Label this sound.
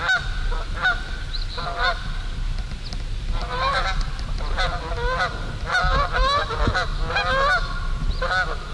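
goose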